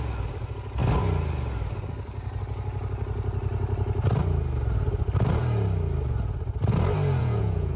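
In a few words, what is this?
motorcycle engine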